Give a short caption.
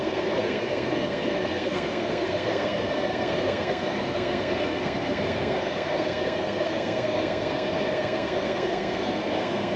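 Steady running noise of an intercity passenger train at speed, heard from the rear of the last coach: wheels rolling on the rails with a continuous rumble and hiss.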